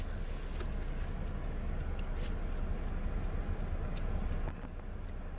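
Car engine and road rumble heard from inside the cabin, steady and low, with a few light clicks; the rumble eases slightly about four and a half seconds in.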